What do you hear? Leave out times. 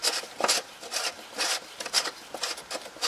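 Oil filter canister cap on a 2016 Mini Cooper S Countryman being screwed back into its housing by hand. A couple of light clicks come first.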